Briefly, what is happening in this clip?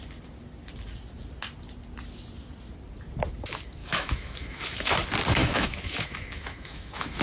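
Plastic shrink-wrap being torn and crinkled off a vinyl LP jacket: scratchy rustling and small clicks.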